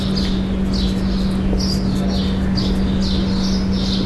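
Marker pen squeaking on a whiteboard in short strokes, about two or three squeaks a second, over a steady low hum.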